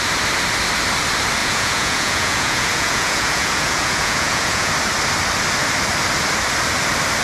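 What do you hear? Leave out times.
Ravana Falls, water pouring down rock cascades into a pool: a steady, unbroken rush of falling water.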